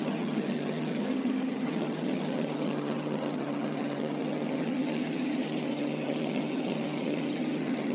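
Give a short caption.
JCB backhoe loader's diesel engine running under load while digging snow, its note stepping up and down as the engine speed changes.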